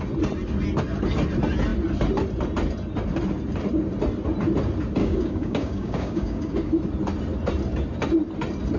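Steel wheels of a moving railroad car rolling on the rails: a steady rumble with scattered sharp clicks and knocks as the wheels run over the track.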